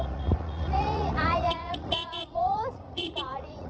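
A high-pitched voice calls out in short, gliding exclamations over a steady low rumble of street traffic. A quick run of short, high beeps sounds in the first second.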